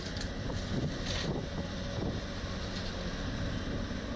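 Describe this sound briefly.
Caterpillar 320 excavator's diesel engine running steadily under load as it digs and loads laterite, with bursts of clattering soil and gravel from the bucket several times.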